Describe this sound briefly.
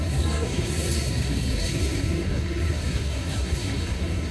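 Freight train of tank cars and covered hoppers rolling past.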